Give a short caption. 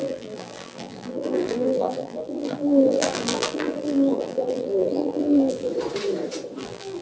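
A flock of domestic pigeons cooing, many calls overlapping without a break.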